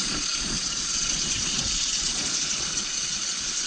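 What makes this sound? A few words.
kitchen faucet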